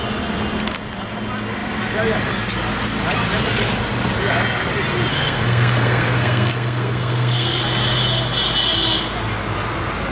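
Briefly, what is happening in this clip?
Indistinct voices in the background over steady road-traffic noise.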